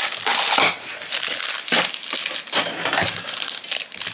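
Black foil pin wrappers crinkling and crackling as they are pulled from a cardboard blind box and opened, in irregular bursts, loudest in the first second.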